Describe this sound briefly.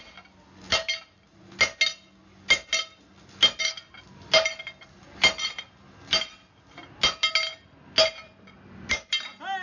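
Hand hammer striking a steel plate held on a steel anvil block, shaping the plate.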